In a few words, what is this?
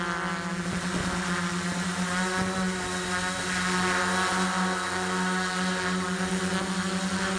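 quadcopter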